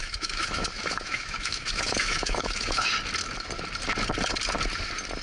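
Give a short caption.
Mountain bike descending a rough, rocky dirt trail: continuous rattle and clatter of the bike and its tyres over loose stones and gravel, with a steady high whine underneath.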